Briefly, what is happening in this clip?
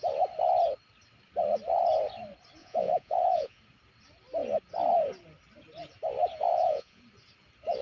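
Spotted dove cooing.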